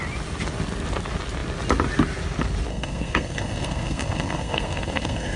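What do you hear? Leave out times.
A pot of saag boiling hard over a wood fire: a steady bubbling hiss as a wooden ladle stirs and presses the greens down, with a few sharp knocks.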